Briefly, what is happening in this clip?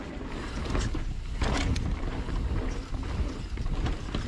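Mountain bike descending a rough dirt trail: steady wind rush on the camera microphone and tyre rumble, broken by sharp knocks and clatters of the bike hitting rocks and roots several times.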